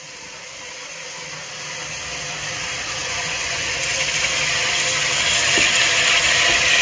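Steam locomotive approaching, growing steadily louder, with a rising hiss and no distinct exhaust beats.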